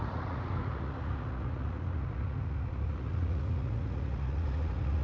Soundscapes > Urban
Subject : A 4 channel recording in Rivesaltes at Pont Jacquet Date YMD : 2025 04 02 Location : Rivesaltes 66600 Pyrénées-Orientales, Occitanie, France. Hardware : Zoom H2N 4 channel mode (Beware, the channel 3/4 has the L/R from the recorders perspective even if facing "backwards") Weather : Grey Sky, Little to no wind. Processing : Trimmed and Normalized in Audacity. Notes : Microphone was facing West.